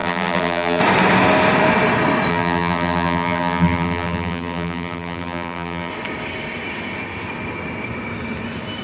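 Passenger train hauled by a Newag Griffin electric locomotive rolling past on the rails. It is loudest at first as the locomotive goes by, then fades as the coaches follow, with one thump about three and a half seconds in. High-pitched brake squeal starts near the end as the train brakes to a stop.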